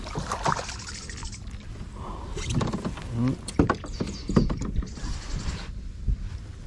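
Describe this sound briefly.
Hooked largemouth bass splashing at the surface beside a kayak as it is played in and landed.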